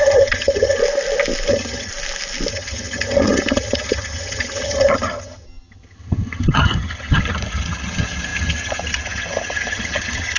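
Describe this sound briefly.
Underwater ambience picked up by a diver's camera: a steady hiss full of faint scattered clicks and crackles, with water gurgling.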